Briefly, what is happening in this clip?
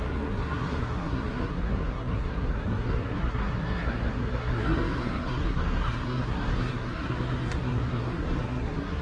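Road traffic on a busy city street: cars passing one after another, each swelling and fading.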